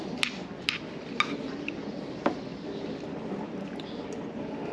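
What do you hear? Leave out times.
A metal spoon clinking against a ceramic bowl while scooping shaved ice.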